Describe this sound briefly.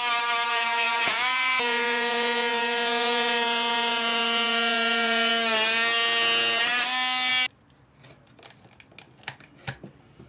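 A cordless drill boring through MDF.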